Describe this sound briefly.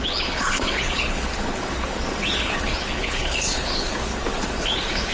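Eurasian nuthatch calling with short, high notes repeated throughout.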